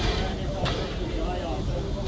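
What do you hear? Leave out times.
Four short hisses of steam, in two pairs, from a Finnish Hr1 'Ukko-Pekka' steam locomotive standing at the platform. People are talking underneath.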